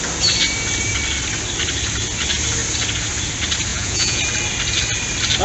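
Soft rustling and patter of a nylon cast net as it is thrown and drops onto the grassy bank. Under it runs a steady low hum, with scattered high chirps and a short call near the end.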